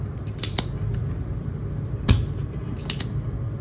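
Spring-loaded desoldering pump (solder sucker) clicking as its plunger is cocked and snapped back to suck molten solder off circuit-board pins: a handful of sharp clicks, the loudest a little after two seconds in.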